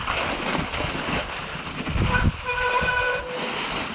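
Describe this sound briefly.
Mountain bike descending a rough snowy trail: the bike rattles and thumps over bumps under a rush of wind and tyre noise.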